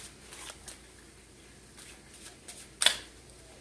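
A deck of tarot cards being shuffled by hand, passed from one hand to the other in a quiet run of soft card flicks, with one sharper snap of the cards about three seconds in.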